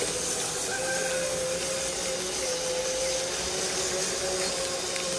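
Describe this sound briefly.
Radio-controlled model truck's electric drive motor and gearbox whining steadily as it drives.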